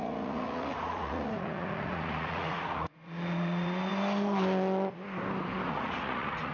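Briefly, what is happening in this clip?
Modified performance cars accelerating hard one after another, engines revving up in rising sweeps with dips at the gear changes.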